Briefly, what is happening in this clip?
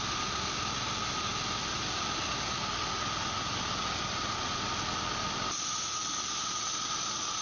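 Band sawmill running steadily with a high whine while a log is pushed by hand through the blade.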